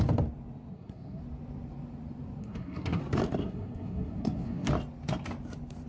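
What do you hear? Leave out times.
Kitchen cabinet doors and drawers being handled, opened and shut: several bursts of knocks, clacks and rattling contents, over a steady low hum.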